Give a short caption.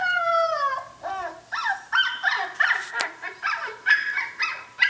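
Recorded puppy crying played through an iPad speaker.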